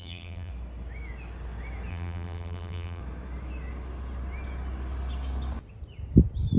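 Small songbirds chirping in short, scattered calls over a steady low rumble. The rumble cuts off about five and a half seconds in, and a few heavy low thumps follow near the end.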